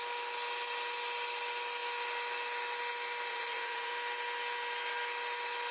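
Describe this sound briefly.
Metal lathe running steadily while turning a bronze rod, with a constant whine from its motor and drive.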